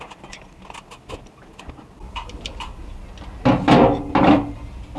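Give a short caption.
Scattered clicks, knocks and rattles of hand tools and equipment being picked up and handled.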